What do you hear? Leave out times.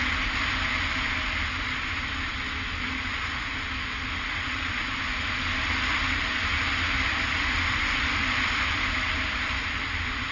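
Wind rushing over a camera riding on a flying Hawk Sky RC plane, mixed with its electric motor and propeller running. The rush swells and eases slowly.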